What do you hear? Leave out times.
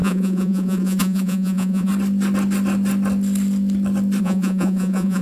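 A crumpled ball of kitchen aluminium foil scrubbed rapidly back and forth over the rusty steel jaws of pliers, a continuous run of scratchy rasping strokes as the rust is scoured off. A steady low hum runs underneath.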